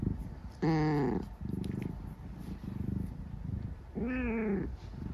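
Brown tabby-and-white cat purring close to the microphone in steady, pulsing waves. Twice, about half a second in and near the end, a short low murmur rises and falls over the purr.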